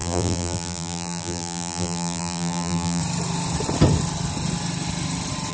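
SKM chiller's compressor starting up and then running with a steady hum. There is a single knock about four seconds in. The unit has been tripping on low suction pressure, which the technician puts down to a low refrigerant charge.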